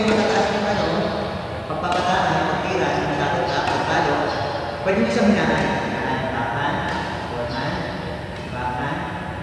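Indistinct talking with no words picked out.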